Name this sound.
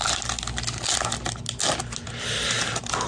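foil wrapper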